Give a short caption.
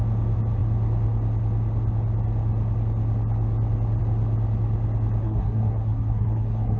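Tecnam P2002 JF's Rotax 912 four-cylinder engine and propeller running at low rpm on the ground.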